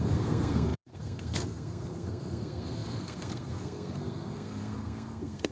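Car interior noise while driving: steady engine and road rumble. The sound drops out abruptly about half a second in, then continues as a quieter steady hum with a sharp click near the end.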